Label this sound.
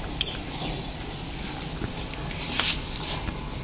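birds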